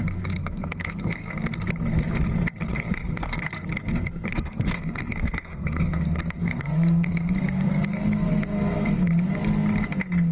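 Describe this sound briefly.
Off-road 4x4 engine running hard, its revs rising and falling repeatedly, with frequent knocks and rattles as it crosses rough sandy ground.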